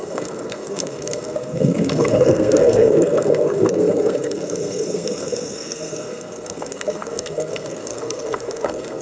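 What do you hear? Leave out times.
Scuba diver breathing through a regulator underwater.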